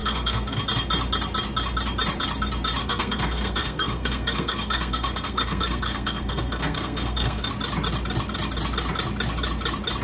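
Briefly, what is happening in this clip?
Small wire whisk beating against a bowl in a fast, steady rhythm, stirring Jell-O powder until it dissolves.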